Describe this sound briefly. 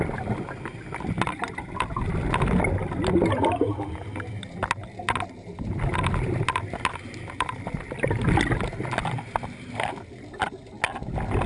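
Scuba divers breathing through their regulators underwater.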